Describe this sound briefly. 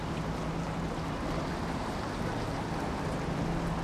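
Steady hiss of rain on a wet city street, with a low steady hum underneath and a few faint ticks.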